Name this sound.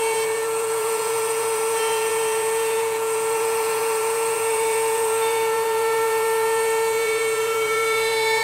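router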